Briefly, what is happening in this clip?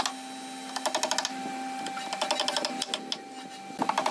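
Claw hammer tapping small nails through a thin sheet into a wooden slab, in quick runs of light taps separated by short pauses.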